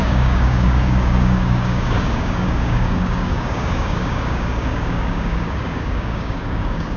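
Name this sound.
traffic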